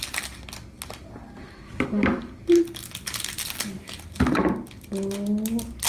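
Crinkly toy blind-bag packet rustling as it is cut open with scissors and the mini figure is pulled out, in short irregular crackles.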